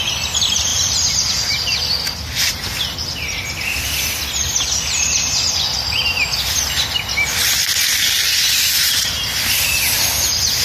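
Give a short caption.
Small birds chirping and singing at dawn, many short calls over a low steady rumble.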